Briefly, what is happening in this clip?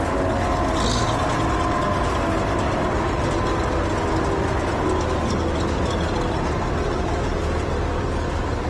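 Bizon combine harvester's SW 400 six-cylinder diesel engine running steadily, a dense mechanical din with a deep rumble.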